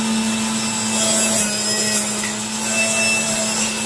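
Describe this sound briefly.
Electric centrifugal juicer running with a steady motor hum and a grinding whir.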